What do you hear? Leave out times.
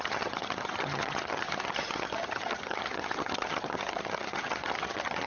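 Steady rain falling, heard as a dense, irregular ticking of drops over a continuous hiss.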